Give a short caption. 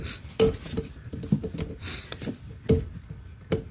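Pliers clicking and clinking against a metal hose clamp and fittings at a heater hose connection: about five sharp clicks at irregular intervals.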